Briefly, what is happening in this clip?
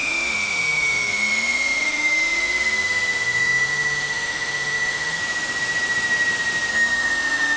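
A faint, thin, high whine on the cockpit intercom audio, sliding slowly and steadily down in pitch, over a quiet hiss, during the landing rollout of a light aircraft.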